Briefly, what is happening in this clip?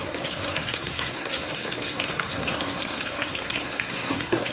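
Rice and chicken boiling in water in an open pressure cooker: a steady bubbling crackle.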